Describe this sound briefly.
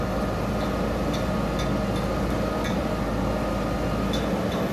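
JCB backhoe loader's diesel engine running steadily under load at close range, with scattered light clicks and clanks.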